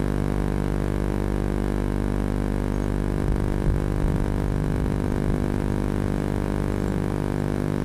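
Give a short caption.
Steady electrical mains hum with many even overtones, carried on the nest box camera's audio feed.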